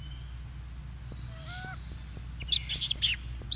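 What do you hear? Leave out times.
Young macaques calling with high-pitched squeals.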